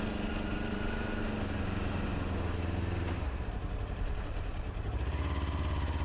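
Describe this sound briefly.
Kawasaki Ninja 250R's parallel-twin engine running as the bike rides slowly along.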